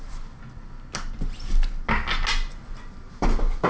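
Trading cards being handled and set down: a handful of soft taps and rustles with light thumps, the loudest shortly before the end.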